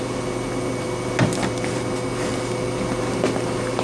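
Hardbound book being handled and slid back onto a bookshelf: one sharp knock about one and a half seconds in, then a couple of lighter clicks near the end, over a steady low hum.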